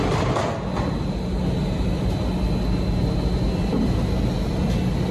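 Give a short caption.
Plastic-pipe factory machinery running, a continuous mechanical noise with a low hum and a faint high whine.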